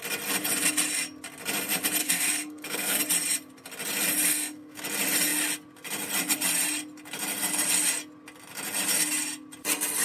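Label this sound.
wood sanding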